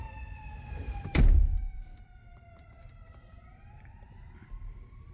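A siren wailing, its pitch sliding slowly down and then back up. A single loud thud lands about one and a half seconds in.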